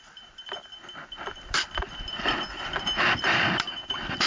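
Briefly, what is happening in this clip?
A running dog's harness hardware and tags jingling and clinking.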